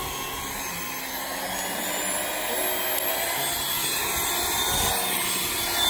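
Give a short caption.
Electric hand mixer running steadily, its beaters churning butter, egg yolks and sugar into the base dough for cookies, with occasional knocks.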